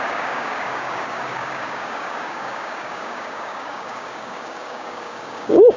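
A broad hiss slowly fades away, then near the end come two loud hoots, each rising and falling in pitch, in the style of a barred owl's call.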